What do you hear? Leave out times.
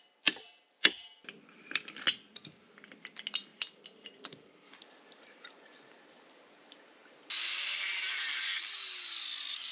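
Angle grinder cutting into a steel gas cylinder in two long runs.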